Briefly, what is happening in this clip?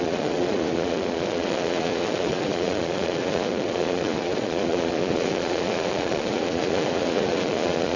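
Steady rushing wind and road noise from a vehicle driving along at speed, with no distinct engine note.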